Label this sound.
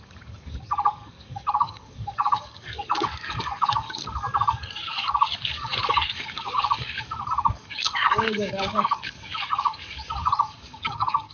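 bird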